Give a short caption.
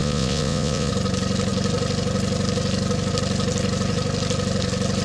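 Evinrude E-TEC 30 hp outboard, a direct-injection two-stroke, running steadily on a flushing stand.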